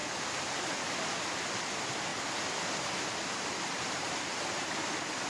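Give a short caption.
Small waterfall cascading over rocks into a shallow stream pool: a steady rush of water.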